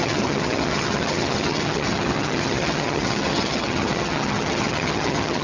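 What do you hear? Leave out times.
Sikorsky UH-60 Black Hawk helicopter sitting on a ship's deck with its twin turboshaft engines and main rotor running steadily.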